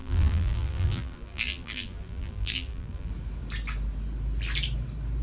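Green parakeets giving short, sharp chirps, about six in all, singly and in quick pairs. Just before them comes a rustle about a second long.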